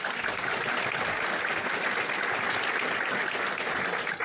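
Audience applauding: many hands clapping together, starting suddenly and tailing off near the end.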